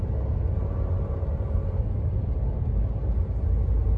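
Semi truck cruising at highway speed, its engine and road noise heard from inside the cab as a steady low rumble.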